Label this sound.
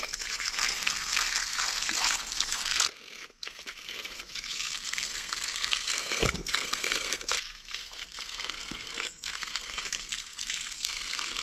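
water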